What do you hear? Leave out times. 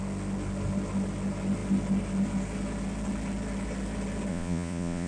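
Engine of a side-by-side off-road vehicle running steadily at cruising speed: an even drone.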